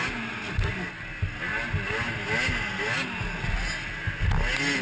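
Two-stroke engine of a 2006 Ski-Doo MXZ X 440 snocross sled revving hard, its pitch rising and falling quickly as the rider works the throttle over the bumps. Two heavy thumps, about a second in and near the end, as the sled lands.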